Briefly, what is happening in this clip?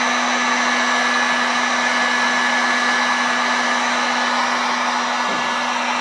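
Electric heat gun running: the rushing air of its fan over a steady motor hum.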